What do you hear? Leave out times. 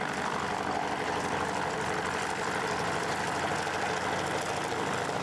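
Junkers Ju 52's three radial engines running steadily at low power as it taxis.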